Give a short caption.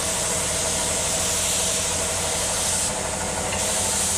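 Gravity-feed spray gun hissing steadily as it sprays clear coat onto a motorcycle helmet, over a steady mechanical hum.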